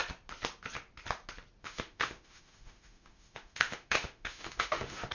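Tarot cards being shuffled by hand: a run of quick, irregular slaps and flicks of the cards, thinning out briefly in the middle before picking up again.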